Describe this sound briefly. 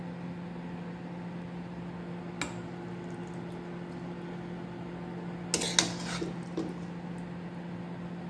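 Metal spatula scraping and clanking against a metal kadhai while stirring and scooping a thick chicken masala.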